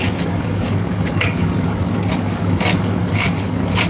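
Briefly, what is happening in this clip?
Carrots being grated.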